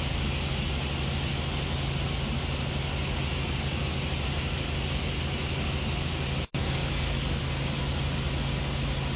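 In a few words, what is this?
helicopter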